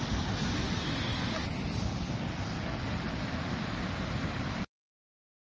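Water pouring over a weir at high flow, a loud steady rush of white water; the sound cuts off suddenly to dead silence about four and a half seconds in.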